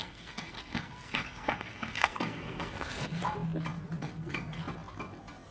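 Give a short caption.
Metal trowel scraping and crunching through gravel and soil, a run of irregular scrapes and small clicks.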